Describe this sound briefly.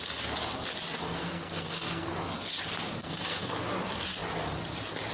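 Long bundled-stalk village broom (okoba) sweeping sandy dirt ground.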